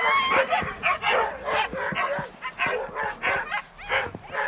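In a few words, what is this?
dog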